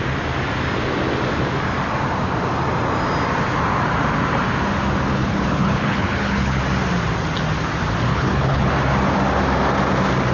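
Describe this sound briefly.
Car driving along a city street, heard from inside the cabin: a steady hum of engine and road noise that swells and eases slowly.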